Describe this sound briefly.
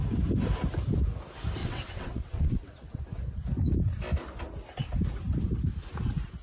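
Insects chirring: one continuous high-pitched trill, with irregular low rumbles underneath through much of it.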